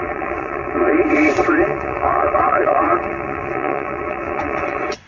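Amateur radio transceiver receiving single-sideband voice on the 20-metre band: steady, narrow, band-limited static with a faint, weak voice coming through, a distant station answering a CQ call. The receiver audio cuts off about four and a half seconds in.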